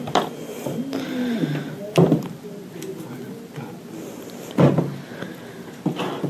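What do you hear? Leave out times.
A handful of sharp taps and knocks at irregular intervals.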